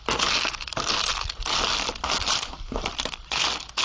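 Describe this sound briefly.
Aluminium foil crinkling and ribbed clam shells clattering as a wooden spatula stirs grilled clams inside an open foil packet, a dense, continuous run of crackles and rattles.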